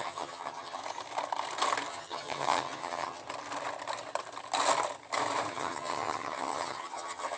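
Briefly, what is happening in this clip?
Plastic lip gloss tubes and caps clacking and rubbing against each other and the plastic tub as a gloved hand stirs them in soapy water: a steady run of small irregular clicks and rattles.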